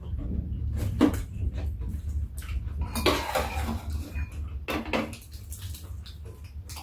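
Metal spoon and chopsticks clinking and scraping against bowls on a metal tray during a meal, a few separate clinks with the loudest clatter about three seconds in.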